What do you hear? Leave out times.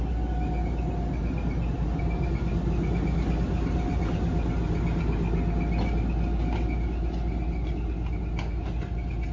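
Lxd2 narrow-gauge diesel-hydraulic shunting locomotive running past at close range. The engine's steady rumble, with a thin whining tone above it, grows louder as it approaches and stays loud as it goes by.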